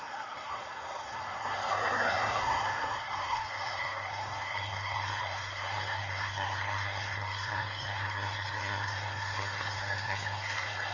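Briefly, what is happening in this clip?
Fiat 1300DT Super tractor's six-cylinder OM diesel engine working under load while ploughing with a reversible two-furrow plough, a steady drone that grows louder as the tractor draws nearer.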